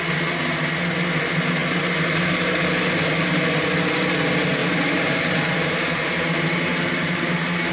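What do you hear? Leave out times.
X8 multirotor copter's eight electric motors and propellers running in steady flight, picked up by the camera on board: a constant drone with several steady high-pitched whines over it.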